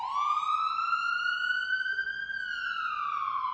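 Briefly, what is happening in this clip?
A siren wailing.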